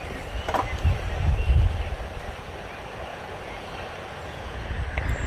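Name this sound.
wind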